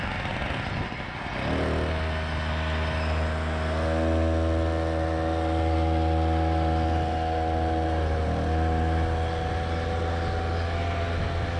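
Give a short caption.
Small 49 cc engine on a motorized bicycle running at a steady speed.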